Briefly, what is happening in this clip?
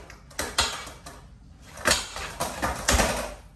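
Skateboard on a tiled floor.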